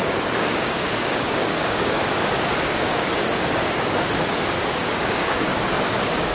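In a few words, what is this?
waterfall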